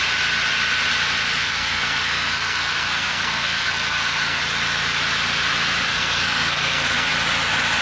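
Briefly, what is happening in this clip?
Ventrac ET200 turbine blower on a Ventrac tractor running at work: a steady rush of air with a high, steady whine over the engine.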